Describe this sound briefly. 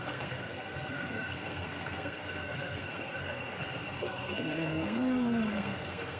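Wooden spatula stirring jackfruit simmering in coconut milk in a stainless steel pot, over a steady machine hum with two faint, steady high whines.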